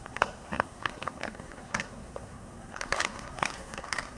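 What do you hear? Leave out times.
Crinkling of a hop bag and rustling of dry whole-leaf hops as they are pushed by hand through a funnel into the neck of a glass carboy.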